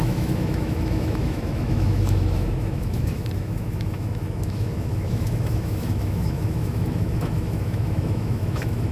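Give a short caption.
Semi truck's diesel engine running steadily, a low hum heard from inside the cab as the truck rolls slowly.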